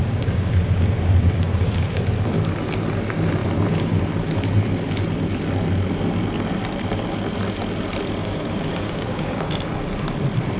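N-scale model freight trains running on the track: a steady motor hum and wheels rolling on the rails, with many small irregular clicks of wheels over the track joints. A red Roco V 320 diesel locomotive with its wagons passes close near the end.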